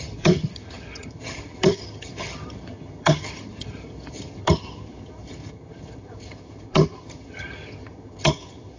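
Single-bit axe chopping into a log to buck it: six sharp strikes about one and a half seconds apart, with a slightly longer pause before the fifth, each with a brief pitched ring from the wood.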